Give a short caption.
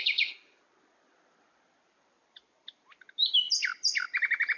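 A songbird singing two phrases, each a run of repeated whistled notes that slide downward and end in a fast trill.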